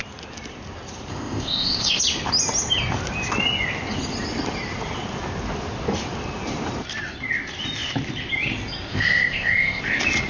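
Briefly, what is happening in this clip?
Small birds chirping and twittering throughout, with dry twigs and brushwood rustling, crackling and snapping as they are handled and stacked for a fire.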